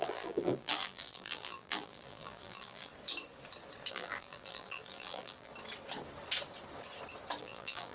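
Stir-frying water spinach in a pan: a spatula makes irregular clinks and scrapes against the metal, over a steady sizzle.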